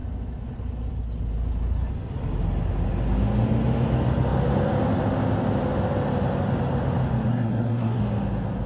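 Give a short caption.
Semi-truck diesel engine heard from inside the cab, running steadily as the rig moves at low speed.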